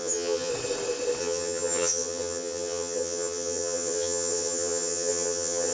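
Montgomery Ward USM 890 wringer washer's electric motor running with a steady hum and a faint high whine, unchanging throughout.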